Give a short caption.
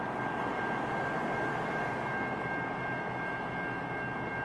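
EMD GP38-2 diesel locomotive, its non-turbocharged V16 running, rolling slowly with an auto-rack train over jointed curving track.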